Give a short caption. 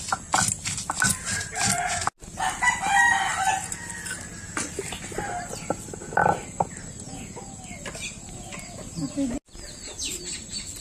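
Stone grinding stone knocking down onto a flat stone slab about a dozen times in an uneven beat, cracking whole spices before grinding.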